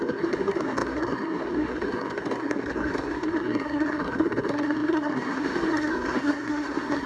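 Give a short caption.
Blendtec countertop blender running its Smoothie cycle, blending milk, ice cubes and strawberries into a shake. The motor runs loud and steady.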